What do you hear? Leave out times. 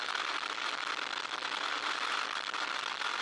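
Boeing-Stearman biplane's radial engine running while the plane stands on the ground, heard as a steady, crackling rush of engine noise and propeller wash over a wing-mounted microphone.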